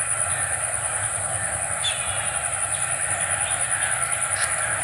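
Steady high-pitched chirring of insects over a low, unsteady rumble, with a faint short call about two seconds in.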